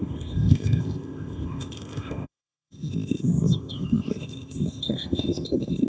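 Wind buffeting the microphone in uneven gusts, with a small bird chirping and twittering in the second half. The sound drops out completely for a moment about two seconds in.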